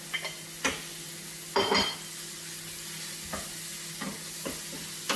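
Onion, garlic and ginger sizzling in oil in a stainless steel frying pan while a wooden spoon stirs them, knocking and scraping against the pan. Two loud spoon knocks come close together about one and a half seconds in.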